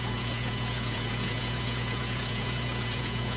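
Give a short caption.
Steady electrical hum with faint, steady high tones above it: room tone on the recording, with no other distinct sound.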